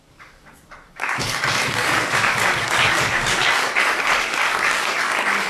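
Audience applauding, starting suddenly about a second in after a moment of quiet room and carrying on steadily.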